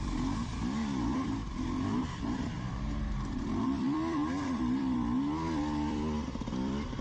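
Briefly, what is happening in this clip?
Off-road motorcycle engine running under constant throttle changes: its note rises and falls again and again as it is ridden over rough ground, with a heavy low rumble.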